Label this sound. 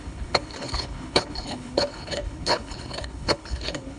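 digging stick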